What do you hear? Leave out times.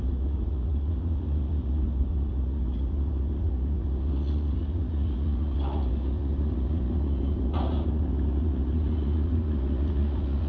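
Cargo ship's engine giving a steady, deep throbbing rumble as it approaches across the water.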